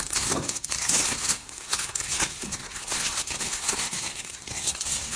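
Thin plastic bag crinkling and rustling as it is handled and pulled open, a dense stream of small irregular crackles.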